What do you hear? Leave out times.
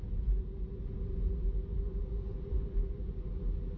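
Low road and tyre rumble inside a moving Tesla electric car's cabin.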